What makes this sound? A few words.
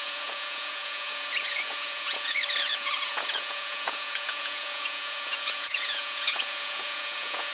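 pencil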